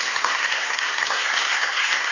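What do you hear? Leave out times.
Audience applauding.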